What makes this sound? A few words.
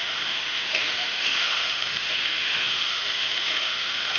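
frying food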